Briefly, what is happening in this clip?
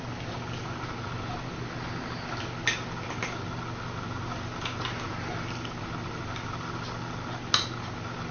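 A few faint, sparse metallic clicks from an anniversary clock movement as its mainspring is let down slowly with a let-down key, the catch letting it go a little at a time.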